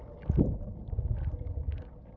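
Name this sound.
dishwasher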